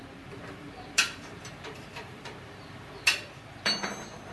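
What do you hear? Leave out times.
Metal hand tools clinking and tapping, a dozen or so sharp, irregular clicks, as a wrench works at a motorcycle's rear axle and chain adjuster.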